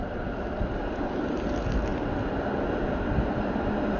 Sound effects > Vehicles
A Tram passes by
Tram, Passing